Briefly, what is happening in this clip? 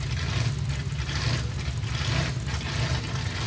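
Car engines idling and burbling as a slow queue of cars creeps past, among them a lowrider, a late-model Holden Commodore and a Ford F100 pickup. The low rumble is steady.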